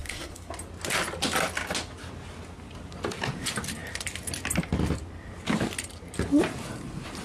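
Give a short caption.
A bunch of keys jangling and clinking irregularly in hand.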